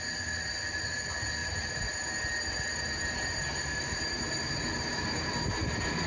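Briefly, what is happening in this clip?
Trenitalia E464 electric locomotive hauling a regional train approaching and passing close, with a steady high-pitched whine and squeal.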